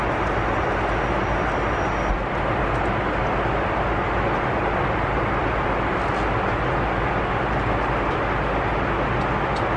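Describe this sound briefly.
Steady in-flight cabin noise of a Boeing 747 in cruise: the even rush of airflow and engines heard inside the cabin.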